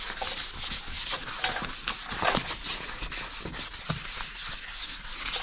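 Fine-grit sandpaper on a hand pad being rubbed back and forth over a painted car bumper in repeated strokes, a steady scratchy hiss. This is the quick scuff that preps the repaired corner and its blend area for paint.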